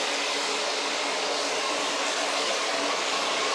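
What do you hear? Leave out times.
Coupled E4 series double-deck Shinkansen trainsets (16 cars) pulling out and accelerating.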